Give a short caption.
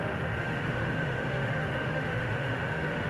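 Nuri launch vehicle's third-stage 7-tonne-class liquid rocket engine firing in a long steady burn on an altitude-simulation test stand: a loud, unchanging rush of exhaust with a steady high whine running through it.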